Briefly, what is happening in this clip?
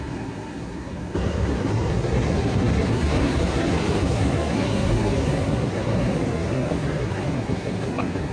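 Sea surf washing onto a beach, a steady rushing noise.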